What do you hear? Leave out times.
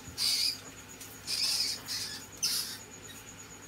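A mouse squeaking.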